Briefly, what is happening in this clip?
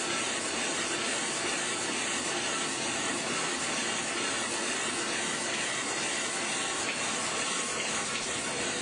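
Kase Equipment dry offset cup and pail printing machine running: a steady, dense mechanical noise with a constant hum.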